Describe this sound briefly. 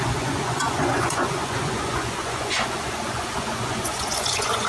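Reduced, thickened milk poured from a pan into a glass blender jar.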